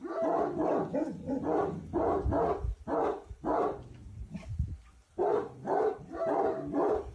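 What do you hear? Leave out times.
A Cane Corso barking over and over, in quick runs of several deep barks separated by short pauses.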